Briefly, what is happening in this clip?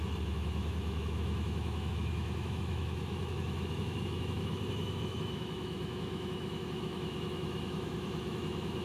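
ZCU-30 diesel-electric locomotive standing with its engine idling: a loud, steady deep rumble with a thin high whine over it.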